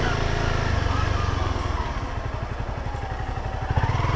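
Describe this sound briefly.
Motorcycle engine running under way, its pitch rising and falling in several sweeps as the throttle opens and closes, with road and wind noise.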